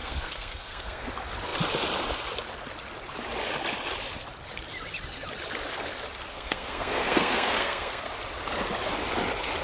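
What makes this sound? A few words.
water waves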